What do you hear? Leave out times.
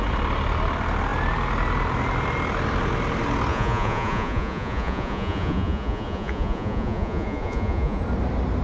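City street traffic: a steady rumble of vehicle engines and tyres.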